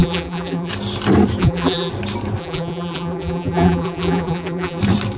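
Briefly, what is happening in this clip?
Gloved hand kneading soft, buttery bread dough in a glass bowl: quiet sticky squishing and plastic glove crinkling, with a few soft thuds, over a faint steady hum.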